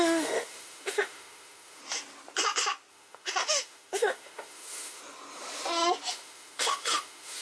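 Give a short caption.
Eleven-month-old baby fussing in her crib: a few short whiny cries and squeals, with short sharp catches of breath between them.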